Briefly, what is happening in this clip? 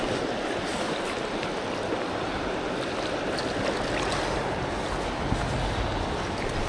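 Shallow river current rippling and rushing over rocks, a steady hiss of flowing water.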